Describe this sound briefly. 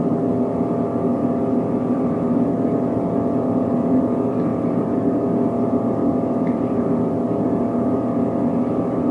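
A steady hum made of several fixed low tones, unchanging throughout, with no other sound over it: room tone.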